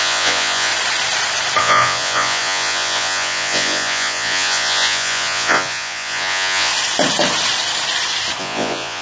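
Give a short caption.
Pieces of sheep fat frying in hot oil in a metal karahi, the fat beginning to melt.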